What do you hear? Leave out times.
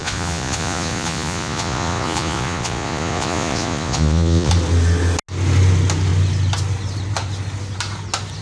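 Carpet pile being brushed by hand with a small brush to pull out cat fur and hair: scratchy, clicky strokes.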